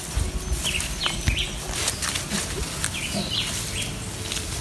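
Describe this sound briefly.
Small birds chirping and calling again and again.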